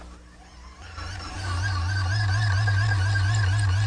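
Hand-cranked high-voltage insulation tester's generator running. It starts about half a second in as a steady low hum with a higher whine that wavers slightly in pitch as the crank is turned, while it puts out about 540 volts at very little current.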